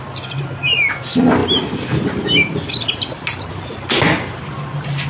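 A 43 lb Turkish-style fiber bow is shot: a single sharp snap of the bowstring on release about three and a half seconds in, followed near the end by a short hissing burst. Birds chirp faintly in the background.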